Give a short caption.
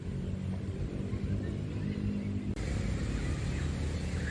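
Steady low rumble of city traffic.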